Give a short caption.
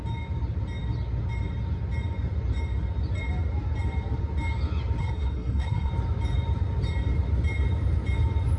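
Lead diesel locomotives of a CSX freight train rumbling slowly closer, the low engine sound growing louder throughout. A grade-crossing bell rings steadily over it in an even repeating pattern.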